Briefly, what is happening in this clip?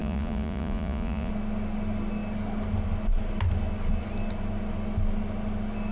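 Steady low electrical hum of the room and recording setup, with a few faint clicks.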